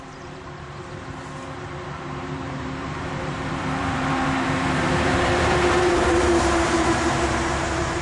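Engine hum of a passing vehicle, growing steadily louder for about seven seconds, easing a little, then cutting off suddenly.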